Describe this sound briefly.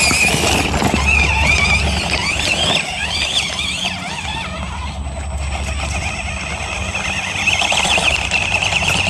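Axial SCX24 Bronco micro crawler's small brushed motor and gears whining, the pitch rising and falling with the throttle as it crawls.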